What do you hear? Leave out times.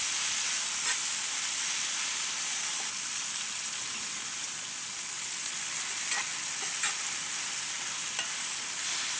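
Meat sizzling over a fire: a steady hiss of frying fat with a few sharp pops scattered through it.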